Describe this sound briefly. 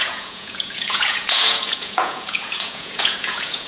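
Water splashing and dripping as raw chicken legs are washed by hand in a metal basin.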